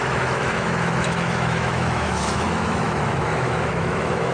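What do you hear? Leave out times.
Motor vehicle engine hum from road traffic.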